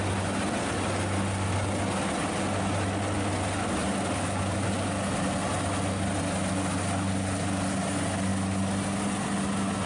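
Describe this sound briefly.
Kubota 60 combine harvester running steadily while it cuts and threshes rice: its diesel engine gives a constant low hum over an even rushing noise from the machine.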